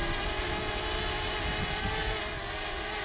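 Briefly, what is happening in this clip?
DJI Mavic quadcopter drone hovering about 10 metres overhead, its propellers giving a steady hum of several stacked pitches.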